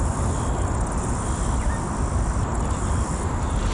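Insects trilling high-pitched in pulsed bouts of about a second, over a low steady rumble.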